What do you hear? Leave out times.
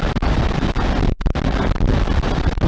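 Two class 47 diesel locomotives with twin-bank Sulzer engines working under power ahead of the train, heard from an open coach window. The sound is loud and rough.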